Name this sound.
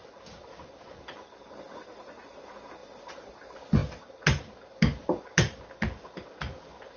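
rolling pin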